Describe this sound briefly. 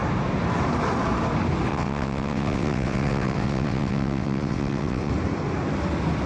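Street traffic: cars passing at an intersection with steady tyre and engine noise.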